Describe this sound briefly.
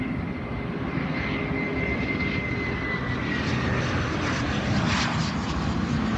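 Business jet's turbofan engines passing close on landing.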